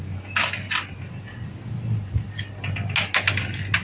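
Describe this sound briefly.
Thin painted wooden fan ribs clicking and clacking against each other as they are handled and squared up into a bundle by hand. The clicks are light and irregular, with a few sharper ones, over a low steady hum.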